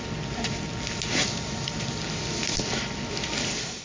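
Gloved hands pressing and smoothing a strip of medical tape over cotton wool on the arm: faint rustling and handling noise, with two sharp little clicks about a second and a half apart.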